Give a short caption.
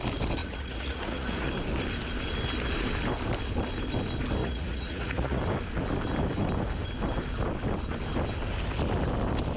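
Wind rushing over the microphone and a gravel bike's tyres rolling down a dirt singletrack, with frequent small rattles and knocks from the bike over bumps.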